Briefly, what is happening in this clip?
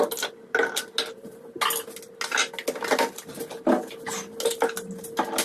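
Toiletry bottles and cosmetic containers clicking and clattering against a bathroom countertop as they are picked up and set down, in many sharp, irregular knocks.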